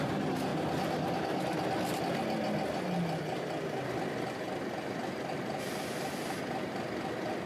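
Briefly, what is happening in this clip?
Wright Solar single-deck bus on a Scania chassis, heard from inside the passenger saloon: the diesel engine and drivetrain run under way, their pitch rising and falling as the bus speeds up and changes gear.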